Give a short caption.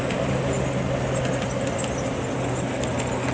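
Garden-scale model freight cars rolling past on outdoor track: a steady rumble of wheels on rail.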